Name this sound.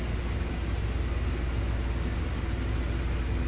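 machine rumble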